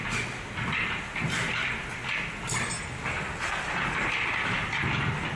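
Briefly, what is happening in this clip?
Irregular metal clanks and scrapes from a foundry ladle trolley being pushed on steel floor rails.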